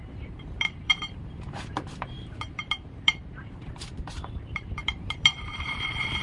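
Metal palette knife clinking and tapping against a metal cake turntable while whipped cream is spread, a dozen or so sharp ringing clicks. Near the end a steady metallic ringing sets in as the turntable spins.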